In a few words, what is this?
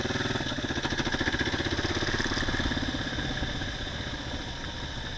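motorcycle engine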